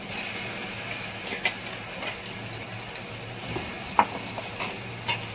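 Ginger-garlic paste freshly added to hot oil in an aluminium pressure cooker, frying with a steady sizzle and scattered pops and crackles. A spoon stirs through it.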